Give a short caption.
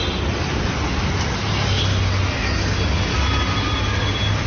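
Road traffic on a busy city road: motorbikes, cars and trucks passing.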